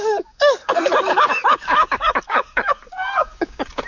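Men laughing and chattering in quick, short bursts of voice, with a few sharp knocks near the end.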